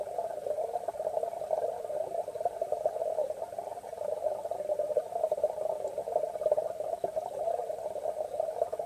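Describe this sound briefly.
Steady, muffled watery bubbling heard underwater in a pond, a continuous churning noise with no breaks.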